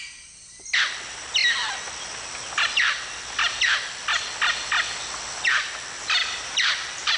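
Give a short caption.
Amazon parrots calling in turn.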